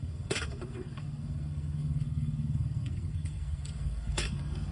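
A steady low engine hum that cuts off abruptly just before the end, with two sharp clicks, one about half a second in and one near the end.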